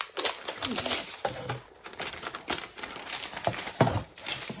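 Tissue paper crinkling and rustling in quick, irregular crackles as it is unfolded by hand from around a folded scarf in a gift box.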